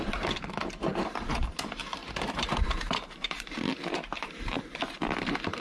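Clear plastic lure packaging crinkling and crackling as hands pry and flex it open, with many irregular sharp clicks and snaps of the plastic.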